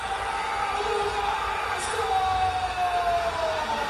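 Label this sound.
siren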